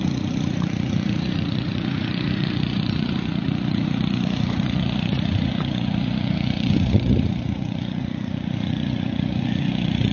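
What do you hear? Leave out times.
A steady low motor hum with a constant hiss of traffic or machinery, and a few soft knocks.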